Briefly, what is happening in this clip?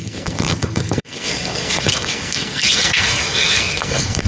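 A bicycle handled and wheeled by hand: creaks and scattered sharp clicks and rattles from its parts.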